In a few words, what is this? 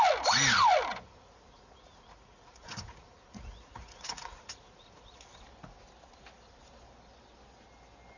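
electric motor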